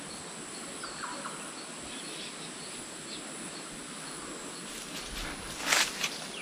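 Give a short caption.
Bush ambience.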